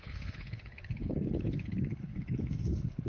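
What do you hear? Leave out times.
Wind buffeting the phone's microphone.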